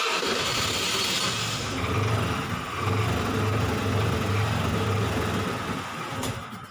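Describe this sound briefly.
A 100cc scooter engine is started on its electric starter and runs at idle, powered by a newly fitted 12 V flooded lead-acid battery: the battery is cranking it fine.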